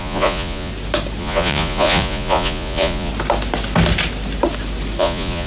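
Footsteps on a hard floor, light clicks about two a second, with one heavier knock about three and a half seconds in.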